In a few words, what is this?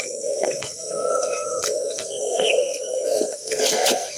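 birds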